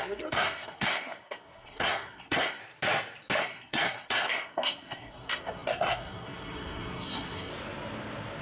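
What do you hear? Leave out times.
Hammer blows on a galvanized iron sheet, folding its edge over a block.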